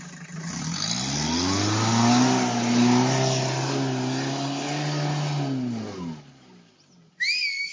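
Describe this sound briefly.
Open Willys-style jeep's engine running as it climbs a steep dirt slope.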